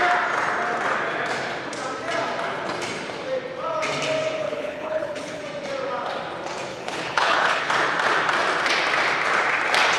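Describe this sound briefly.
Applause echoing in a large sports hall, coming in three long rounds that start suddenly, with a man's voice announcing between them.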